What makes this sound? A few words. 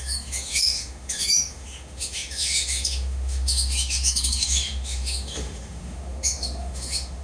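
birds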